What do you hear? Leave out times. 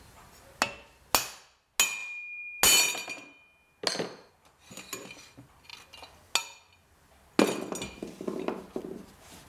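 Metal parts being handled and set down on a wooden workbench: irregular clinks and knocks as a steel shaft and cast-iron plate are taken off freshly poured babbitt bearing blocks.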